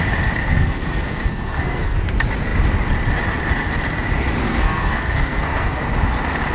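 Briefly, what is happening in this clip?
Large urethane inline skate wheels (three 110 mm wheels per NN Sumo frame) rolling over rough city asphalt, giving a steady gritty rumble, with wind buffeting the hand-held camera's microphone.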